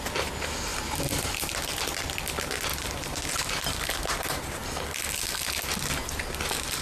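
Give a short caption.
Close-up eating sounds: fresh lettuce and carrot salad crunched and chewed, with sharp irregular clicks of a fork on a ceramic plate.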